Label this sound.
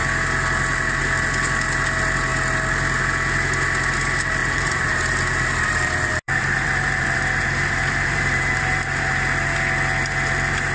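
tractor engine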